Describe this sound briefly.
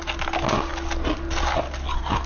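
Close-miked biting and chewing of hard freezer frost: packed ice crystals crunch between the teeth in quick, irregular crunches that go on without a break.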